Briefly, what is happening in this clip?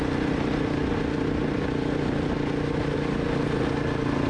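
A 2006 Arctic Cat 500 ATV's single-cylinder four-stroke engine running at a steady speed while being ridden.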